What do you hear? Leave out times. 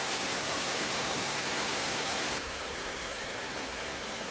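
A fast mountain stream rushing, loud and steady.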